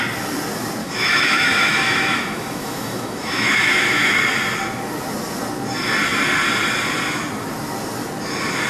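A woman breathing slowly and audibly, four faint breaths about two and a half seconds apart.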